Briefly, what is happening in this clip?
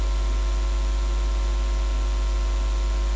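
Steady low electrical mains hum with faint hiss.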